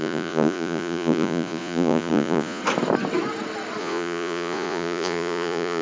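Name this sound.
engine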